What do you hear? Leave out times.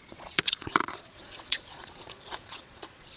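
Close-up mouth sounds of a man chewing and biting crunchy food (crispy-skinned duck larb with raw vegetables): irregular crunches and wet chewing clicks.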